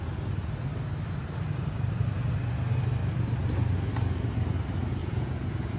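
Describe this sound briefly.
Steady low hum over an even background rumble, unchanging throughout, in the manner of traffic or an engine running somewhere nearby.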